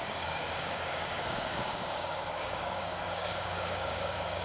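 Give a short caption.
Caterpillar Challenger rubber-tracked tractor's diesel engine running steadily under load as it tows a train of pull-type earthmoving scrapers, with a faint high whine over the engine drone.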